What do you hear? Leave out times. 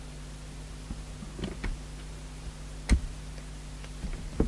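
Scattered light clicks and taps, about a dozen spread unevenly, from hands handling and working inside the open chassis of a CB radio, over a faint steady low hum.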